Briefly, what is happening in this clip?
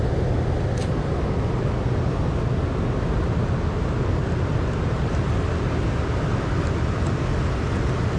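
Boat motor running steadily while the boat is underway, a loud even drone with a rushing haze over it.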